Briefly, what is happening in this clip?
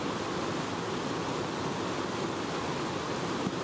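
Flood-swollen river pouring over falls and a dam: a loud, steady rush of churning whitewater.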